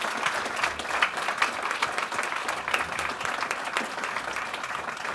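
Audience applauding: many people clapping together in a large room, thinning out near the end.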